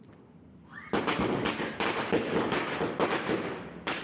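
Firecrackers going off in rapid succession, a dense crackling barrage that starts about a second in and runs for nearly three seconds.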